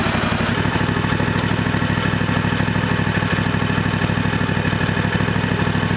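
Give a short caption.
Toro riding mower's small engine running steadily with an even pulsing beat.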